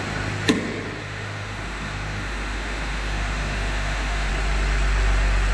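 Jeep Gladiator's 3.6-litre Pentastar V6 idling steadily, getting louder in the second half. A single short click comes about half a second in.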